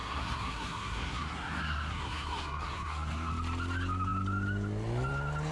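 A Ford Mustang pulling away hard: the tyres squeal in short wavering chirps while the engine note climbs steadily as the car accelerates.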